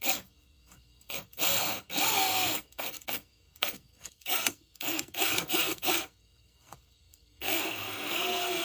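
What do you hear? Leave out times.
A 24-volt brushless cordless drill driving screws through a plastic manifold's mounting ears into plywood, run in many short trigger bursts with the motor speeding up and slowing down.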